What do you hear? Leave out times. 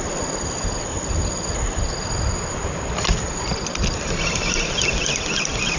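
Insects, cricket-like, calling steadily.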